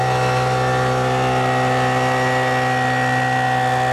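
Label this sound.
leaf blower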